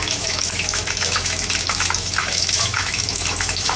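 Stuffed layered-pastry patty deep-frying in hot oil: the oil bubbling and sizzling with many small sharp crackles and pops throughout.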